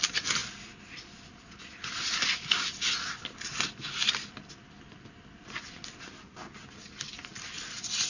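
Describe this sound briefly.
A strip of thin paper handled, folded and creased by hand: repeated rustling, sliding and crinkling with sharp clicks, in uneven bursts.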